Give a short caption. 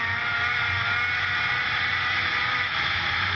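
Arctic Cat ZR 900 two-stroke snowmobile heard from the rider's seat. A few short throttle blips near idle give way to quick pulsing revs.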